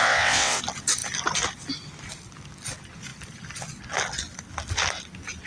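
Dry pine needles and twigs rustling and crunching underfoot: a burst of rustling in the first second, then scattered light crunches and clicks of footsteps.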